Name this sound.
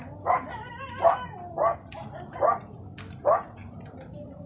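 dog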